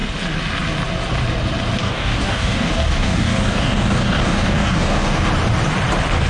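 Car passing slowly and close by on a dirt road. The engine and tyre noise grow louder as it nears.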